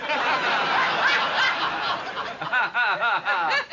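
Sitcom studio audience laughing at a joke, a dense wash of many laughs. In the second half one person's rhythmic 'ha ha ha' laugh stands out over it.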